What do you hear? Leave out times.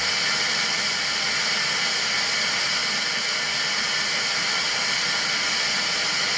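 Steady hiss of analogue TV static from a 1977 Kriesler 660/55 colour television's speakers. The set is tuned to a channel whose analogue transmitter has gone off air, so it receives no signal.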